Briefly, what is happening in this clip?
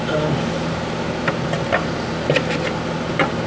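Scattered light clicks and knocks as the Saturn's transmission side cover is worked into place by hand, over a steady hum.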